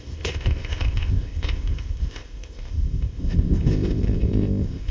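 Mountain bike rolling fast down a dirt trail: a low rumble of wind and tyres, with sharp clicks and rattles from the bike over bumps in the first couple of seconds. The rumble grows louder about three and a half seconds in.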